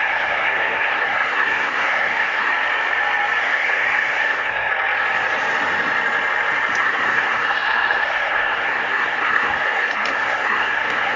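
A radio-controlled Lesu LR 636 track loader, a Liebherr replica, running steadily as it works its bucket in gravel. Its mechanical running noise is even throughout, with a thin high whine over it.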